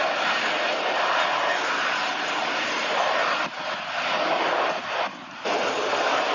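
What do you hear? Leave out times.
Jet engines of a Boeing 737-800 at takeoff power during its roll and climb-out.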